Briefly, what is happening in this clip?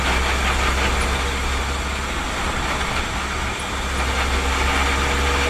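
A car's engine and road noise heard from inside the cabin through a dashcam: a steady low hum with a few sharp knocks.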